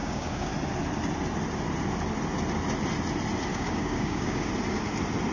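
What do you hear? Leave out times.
Combine harvester running steadily while cutting rice, its engine and threshing machinery making one continuous mechanical sound that grows gradually louder.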